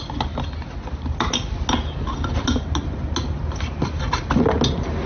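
Scattered sharp metallic clicks and clinks of needle-nose pliers working against a steel fuel pump hanger as the stock fuel pump is freed from it, over a low steady hum.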